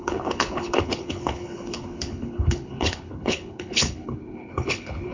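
A small dog, a Shih Tzu–Yorkie mix, pawing and scrabbling under a kitchen cabinet for a ball: a quick, irregular run of claw clicks and scrapes on the hardwood floor and cabinet kickboard, the loudest a little past three and a half seconds in.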